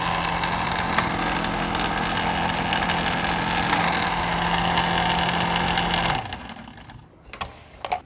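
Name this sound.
desk fan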